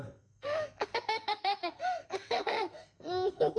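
A young boy laughing, quick high-pitched giggles in several bursts after a brief pause.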